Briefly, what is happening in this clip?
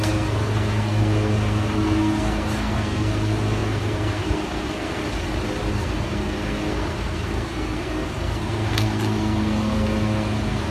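A steady low mechanical hum with a few held tones above it that swell and fade.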